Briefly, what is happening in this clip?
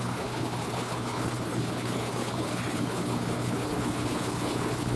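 Steady electric hum of aquarium pump equipment: a constant low drone with a few steady tones over a hiss of running water and air.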